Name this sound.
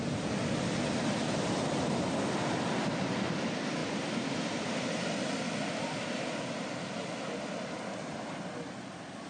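ocean wave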